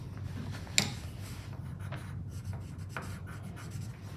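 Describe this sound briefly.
Wooden graphite pencil scratching faintly on paper as it sketches.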